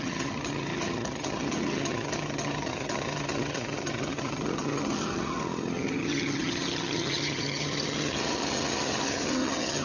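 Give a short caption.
1992 Kawasaki KX250 two-stroke single-cylinder dirt bike engine under riding load, revving up and down as the throttle is worked.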